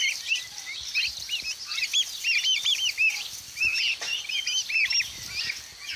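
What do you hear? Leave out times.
A flock of Cröllwitzer turkey poults peeping: many short, high, overlapping chirps that rise and fall, without pause.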